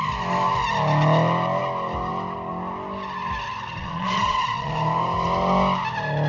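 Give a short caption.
A car doing donuts.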